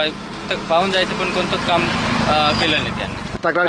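A man talking, with an engine running low and steady underneath him from about one and a half seconds in, cut off abruptly near the end.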